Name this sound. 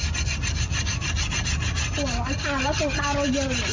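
wood scraping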